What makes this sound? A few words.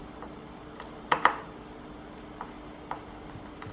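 screwdriver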